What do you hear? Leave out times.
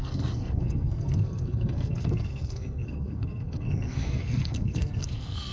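Car driving slowly on a gravel track, heard from inside the cabin: a steady low rumble of engine and tyres, with faint crackling from the gravel.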